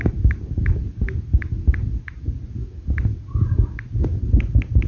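Typing on a smartphone's touchscreen keyboard: a quick run of short key-press clicks, about two to three a second, with soft fingertip thumps on the screen and a brief pause near the middle.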